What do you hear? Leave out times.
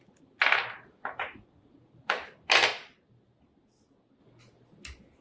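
Metal limb bolt, washer and Allen key clinking and clattering onto a tabletop as they are taken off a takedown recurve bow riser.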